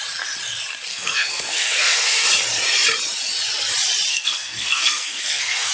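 Cubes of elephant ear yam frying in hot oil in a wok: a steady sizzle, with repeated scrapes of a flat metal spatula turning them about once a second.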